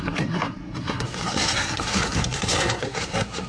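Cardboard box flaps and stiff plastic clamshell packaging rustling, crackling and clicking as a boxed bilge pump is handled and pulled out. The crinkling gets denser about halfway through. A steady low hum runs underneath.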